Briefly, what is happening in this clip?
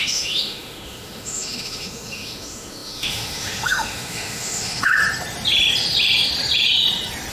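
Forest birdsong: several birds chirping and trilling high.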